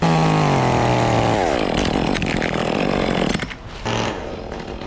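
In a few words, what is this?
chainsaw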